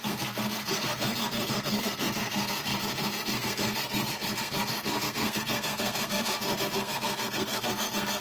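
Small brass wire brush scrubbing back and forth along the grain of a shellacked oak horn in quick, even strokes, about four a second: scratching hardened white car wax out of the open oak grain, taking some of the finish with it.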